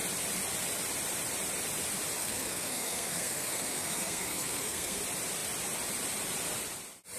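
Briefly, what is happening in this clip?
Water cascading over rocks in a small waterfall: a steady rush of falling water.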